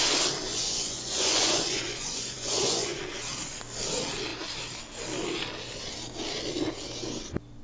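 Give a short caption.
Chalk rubbing on a blackboard in long looping strokes, played in reverse, so each stroke swells up and cuts off.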